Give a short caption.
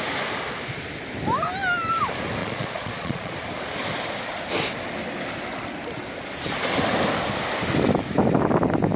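Small sea waves breaking on the shore and washing up the beach.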